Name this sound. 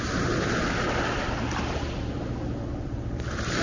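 sea waves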